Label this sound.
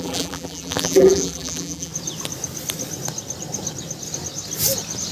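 outdoor ambience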